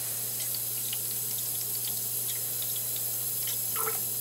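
Photographic fixer concentrate poured in a thin stream from a plastic jug into a tall graduated cylinder: a faint, steady trickle of liquid over a steady low hum.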